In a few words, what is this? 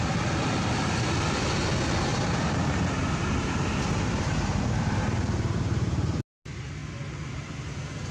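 ambient noise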